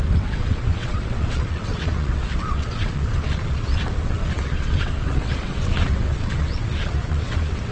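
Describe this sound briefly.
Wind buffeting the microphone with a steady low rumble. Faint regular footsteps of someone walking on paving run underneath.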